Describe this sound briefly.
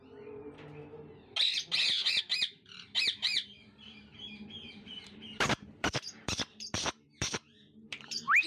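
Plum-headed parakeets calling in an aviary.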